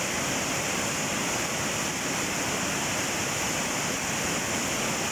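Fast, muddy water rushing over rocks in a waterfall's rapids: a loud, steady, unbroken rush of white water.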